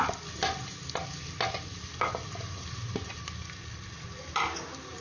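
Chopped onions frying in hot ghee in a metal pot, a steady sizzle under sharp clicks of a spoon striking the pot as they are stirred: about two a second at first, then fewer.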